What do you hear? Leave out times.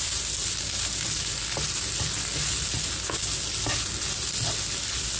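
Potato, onion and pea stuffing frying in oil in a nonstick pan over full flame, sizzling steadily as a wooden spatula stirs and scrapes it, with a few light knocks of the spatula against the pan.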